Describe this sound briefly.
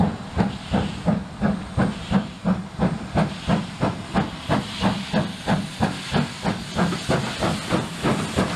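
GWR Castle Class steam locomotive working.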